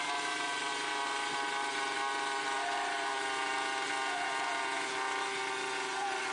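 A loud, long horn-like blast of several tones sounding together, held steady, then cut off abruptly near the end.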